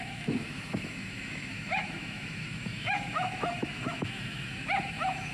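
An animal calling in short, repeated calls, often two or three in quick succession, with a few soft thumps between them.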